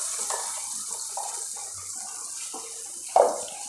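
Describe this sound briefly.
Wet ground almond paste sizzling as it is poured into a hot pan and stirred with a wooden spatula.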